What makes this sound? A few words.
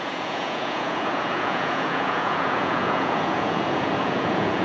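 jet airliner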